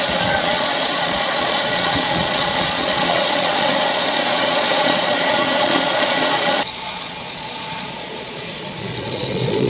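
GER Y14 (J15) steam locomotive blowing off steam at its safety valves: a loud, steady hiss with several whistling tones in it, which stops suddenly about six and a half seconds in. A quieter, lower rumble then rises near the end.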